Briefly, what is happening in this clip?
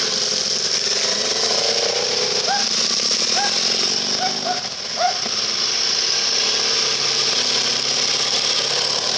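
Motorcycles riding one after another through a shallow ford, engines running and rising in pitch as they pull through, with water splashing around the wheels.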